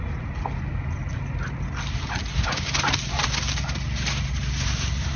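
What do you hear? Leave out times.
A dog running and bounding through a thick layer of dry fallen leaves, the leaves crackling and rustling under its paws.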